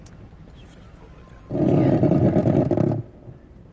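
Handling noise from the podium microphone being moved and lowered: a low rumble lasting about a second and a half, starting about two seconds in and stopping abruptly.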